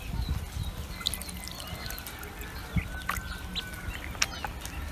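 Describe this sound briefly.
Pekin ducklings peeping softly in scattered short, high calls as they swim together in a tub of water.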